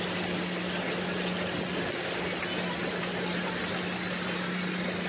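Motorboat engine running steadily while under way: a constant hum over an even hiss of water and wind.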